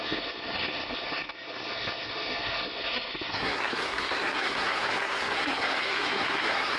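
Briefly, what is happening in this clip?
Steady running, splashing water at a koi pond.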